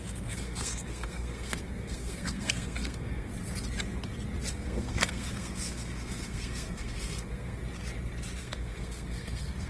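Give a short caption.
Paper card cut-outs being flipped over and slid across a table: soft papery rustles and scattered light taps over a low steady room hum.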